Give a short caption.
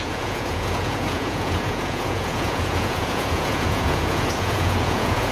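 Heavy rain falling.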